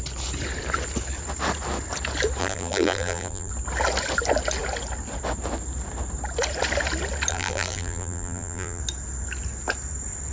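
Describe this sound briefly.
Scattered knocks and rustles of a fishing landing net being handled right at the microphone, over a steady low rumble.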